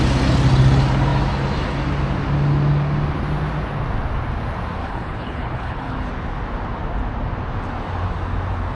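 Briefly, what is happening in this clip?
Road traffic on a city avenue.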